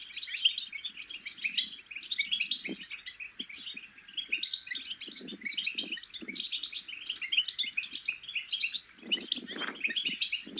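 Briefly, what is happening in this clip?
European goldfinches twittering in a dense, unbroken chatter of quick high chirps and trills.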